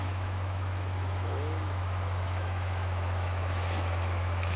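Open-air ambience with a steady low hum, faint insects or birds, and a brief faint call about one and a half seconds in; a few sharp clicks near the end.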